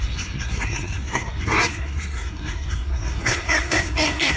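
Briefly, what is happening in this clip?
Mallard ducks quacking.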